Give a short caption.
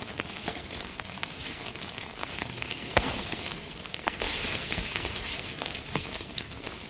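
Metal camping pot and spoon clinking as food is stirred and handled, with scattered small knocks and rustling.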